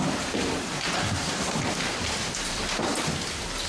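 Scattered knocks and thumps at irregular intervals, about five or six of them, over a low steady hum.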